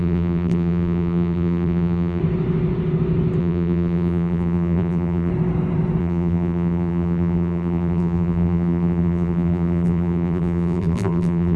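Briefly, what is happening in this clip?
Steady drone inside the cabin of an Airbus A318-111 taxiing, its CFM56 jet engines at idle: a low, even hum with two held tones.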